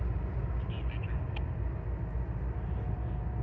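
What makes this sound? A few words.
locomotive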